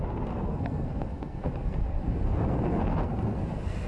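Rushing airflow buffeting a camera microphone on a paraglider in flight: a loud, gusty low rumble that swells briefly about two and a half seconds in, with scattered light clicks.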